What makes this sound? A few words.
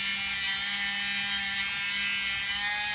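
rotary tool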